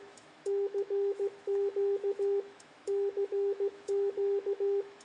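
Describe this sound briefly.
Yaesu FT-991A transceiver's CW sidetone sending a computer-keyed CQ call in Morse code: a single steady tone switched on and off in dots and dashes, with short pauses between words.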